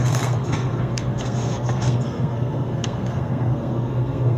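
Coins and paper bills handled on a table: a few light clicks and rustles over a steady low hum.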